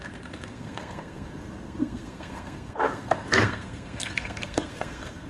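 Clicks and handling of a small plastic battery-powered mini vacuum as its dome housing is twisted open to reach the battery compartment; a handful of short sharp clicks starting about two and a half seconds in.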